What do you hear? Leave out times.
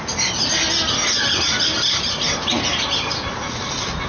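Quick runs of short scraping strokes, some of them squeaky, against the hide of a hanging feral hog carcass.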